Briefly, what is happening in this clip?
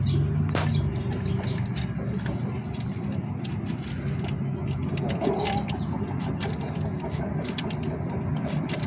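Small clicks and taps of hands handling the oil filter mount and its seal on a car engine.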